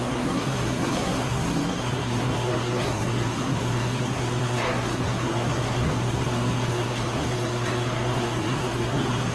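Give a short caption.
Automatic bottle-filling line running, a steady mechanical hum with occasional sharp clinks at irregular intervals.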